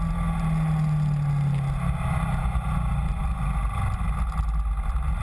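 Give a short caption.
Kawasaki Ninja 250 motorcycle engine running while riding, its pitch rising and falling with the throttle, with steady wind rumble on the bike-mounted microphone.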